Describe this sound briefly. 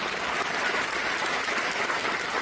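Audience applauding.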